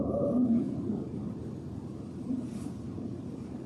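A man's voice trails off at the very start, then a low, steady rumble of room noise with no distinct events.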